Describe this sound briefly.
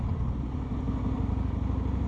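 Kawasaki Vulcan 2000's big V-twin engine running under way, heard from the rider's seat. It is steady, with a few brief dips in level as the throttle eases and opens again.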